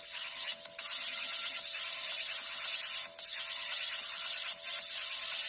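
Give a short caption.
Tesla coil running with a rotating corona discharge.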